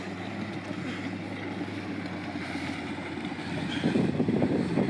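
Yamaha SuperJet stand-up jet ski's two-stroke engine running steadily at low throttle, a low hum, with water churning and splashing around the hull. The churning grows louder about three and a half seconds in.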